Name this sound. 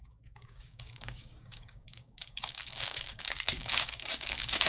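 card pack wrapper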